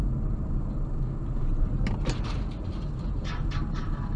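Steady low rumble of a car driving on a highway, heard from inside the cabin, with a few short sharp sounds between about two and four seconds in.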